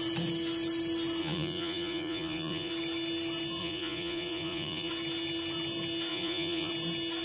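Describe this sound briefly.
CNC router spindle running at speed with a steady high whine while its small bit drills a copper-clad circuit board.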